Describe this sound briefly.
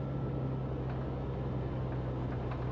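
Diesel engine of a Peterbilt cabover semi running steadily as the truck drives.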